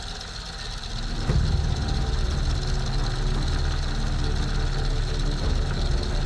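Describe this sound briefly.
Max Holste Broussard's Pratt & Whitney R-985 radial engine running at idle on the ground, heard from a camera on the fuselage.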